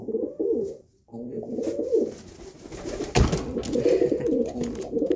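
A pet white dove cooing over and over in wavering calls, with a single sharp knock about halfway through.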